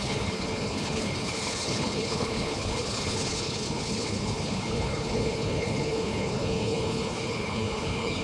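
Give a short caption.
Tupolev Tu-154 jet engines running loudly as the airliner lands and rolls out.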